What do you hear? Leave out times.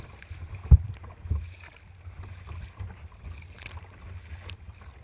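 Choppy seawater slapping and splashing against a sea kayak's bow, with frequent sudden slaps over a steady low rumble.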